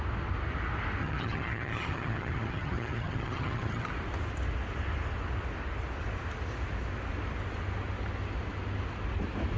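Steady low outdoor rumble, with a brief voice sound near the end.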